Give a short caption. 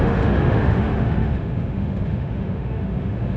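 Cabin noise of an N700-series Shinkansen running at speed through a tunnel: a loud, steady rumble and rush with a faint steady high tone.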